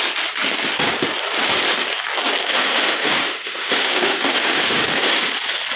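Clear plastic packaging crinkling and rustling as folded cloth is pulled out of it by hand, with one sharp crackle about a second in.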